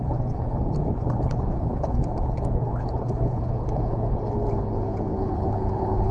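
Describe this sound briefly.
Wind and water noise around a bass boat, dense and low.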